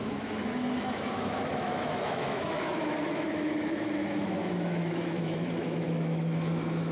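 Renault RS01 FGT3 racing car's twin-turbo V6 engine running steadily while the car stands at a pit stop. Its held pitch steps down lower about four seconds in.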